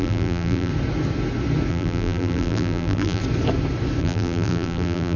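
Steady low background hum with a few faint taps and rustles of a stack of trading cards being handled and squared up.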